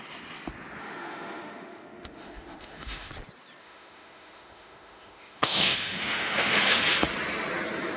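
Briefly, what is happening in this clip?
Rifle shots from a Remington 700 in .284 Winchester.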